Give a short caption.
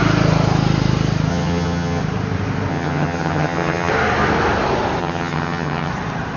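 Road traffic: a steady low engine hum.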